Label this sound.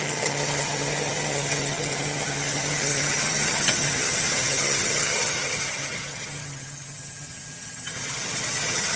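winch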